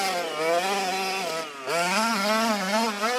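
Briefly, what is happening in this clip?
HPI Baja 5T 1:5-scale RC car's 26 cc two-stroke gasoline engine, fitted with a Jet-Pro tuned pipe, revving up and down over and over as the car is driven hard. It falls back to a lower idle several times.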